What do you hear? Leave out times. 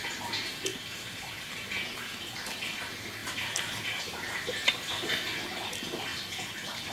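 Someone chewing a bite of raw Black Hungarian chili pepper with the mouth closed: faint, scattered wet crunches and clicks, with a couple of sharper clicks late on.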